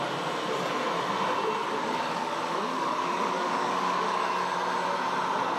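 Radio-controlled scale model trucks driving: steady mechanical running with a constant mid-pitched whine over a continuous background din, and a steady low engine-like note joining about halfway through.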